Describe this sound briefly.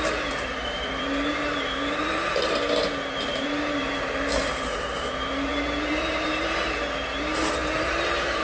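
Electric hand mixer running steadily, its beaters whipping a pot of boiled potatoes with butter and cream. The whine wavers slightly in pitch as the load on the beaters changes, with a few short knocks of the beaters against the stainless steel pot.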